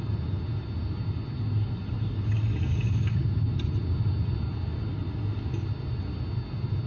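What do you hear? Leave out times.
Steady low rumble, with a few faint short clicks.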